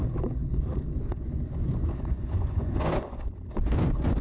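Wind rushing over the microphone and water spray splashing during a fast ride on a towed inflatable over the sea, with two heavier bursts of spray about three and four seconds in.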